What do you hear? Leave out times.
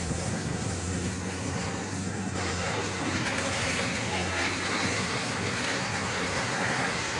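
Cat excavator's diesel engine running steadily while its demolition grapple tears into the building, with crunching and scraping of debris and metal roofing.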